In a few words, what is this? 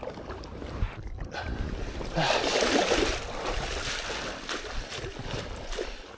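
water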